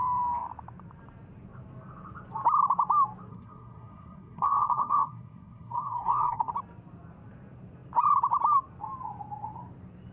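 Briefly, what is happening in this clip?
Zebra dove (perkutut) cooing.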